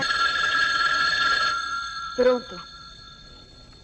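Landline telephone's electromechanical bell ringing, one ring of about a second and a half whose tone rings on and fades. A short, loud vocal sound comes about two and a half seconds in.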